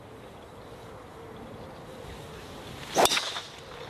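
A golf driver swung through with a short whoosh, then a single sharp crack as the clubhead strikes the ball off the tee, about three seconds in. The drive is struck slightly off the toe.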